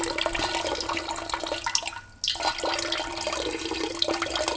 Pouring water in a metal cooking pot.
Recorded with Tascam DR-40X.